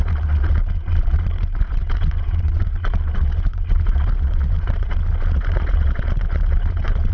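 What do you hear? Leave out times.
Wind buffeting the microphone of a camera on a fast-descending mountain bike, mixed with the tyres and bike rattling over a dirt and gravel trail.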